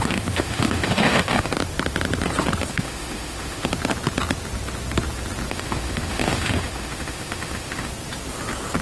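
Green canvas rucksack being packed and fastened by hand: fabric rustling and straps being pulled and adjusted, with small clicks and one sharp click about two and a half seconds in.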